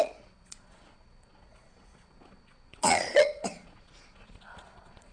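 A person coughing in two short loud bouts, one at the start and another about three seconds in, their throat burning from extremely spicy Buldak noodles.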